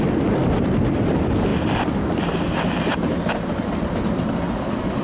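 Empty tank cars of a freight train rolling past, their wheels clicking over the rail joints. About two seconds in there is a brief high-pitched squeal from the wheels.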